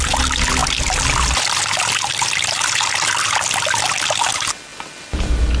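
A thin stream of rainwater running from a jerrycan's tap into a cloth filter stretched over a container, trickling steadily as dirty water is strained. It cuts off suddenly near the end.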